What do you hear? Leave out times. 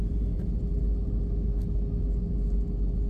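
Airbus A320 cabin noise during the landing rollout: a loud, steady low rumble of the engines and the wheels on the runway.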